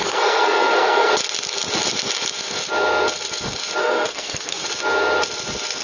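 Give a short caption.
Stick-welding (MMA) arc crackling and sizzling steadily as the electrode burns.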